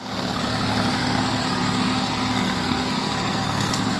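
Ford 3610 tractor's three-cylinder diesel engine running at a steady, even speed.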